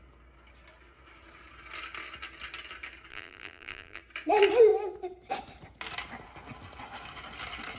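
A marble rolling and clattering down a plastic VTech Marble Rush track and spinning around its funnels, a fast rattle of small clicks that starts about one and a half seconds in. About halfway through, a child's voice breaks in briefly, and it is the loudest sound.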